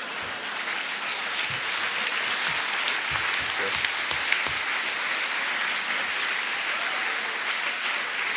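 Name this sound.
audience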